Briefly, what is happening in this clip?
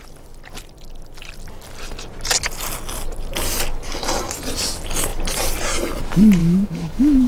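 People slurping and chewing jjajangmyeon (black-bean-sauce noodles) eaten with chopsticks.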